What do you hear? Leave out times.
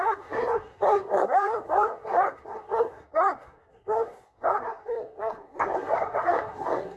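Large mastiff-type dogs barking and yelping rapidly and continuously, the barks overlapping.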